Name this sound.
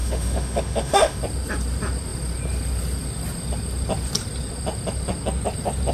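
chicken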